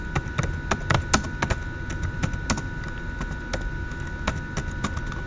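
Computer keyboard typing: an irregular run of faint key clicks.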